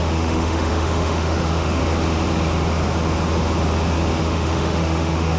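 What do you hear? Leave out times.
Cessna light aircraft's piston engine and propeller droning steadily, heard inside the cabin, with a deep even hum that holds its pitch throughout.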